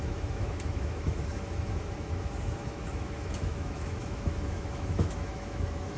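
Boeing 737-500 cockpit noise: a steady low rumble of the aircraft moving on the ground, with a faint steady whine from its CFM56 engines and a light knock about five seconds in.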